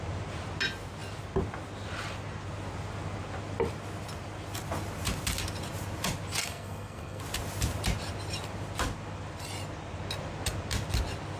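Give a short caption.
Cleaver chopping crispy roast pork belly on a thick wooden chopping block.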